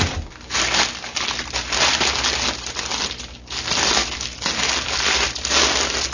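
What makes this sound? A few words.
plastic wrap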